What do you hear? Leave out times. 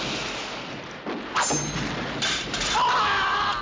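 Film fight soundtrack.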